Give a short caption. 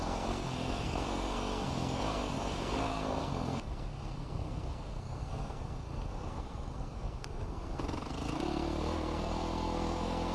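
Single-cylinder motorcycle engine running and revving under way, with wind rushing over a helmet camera.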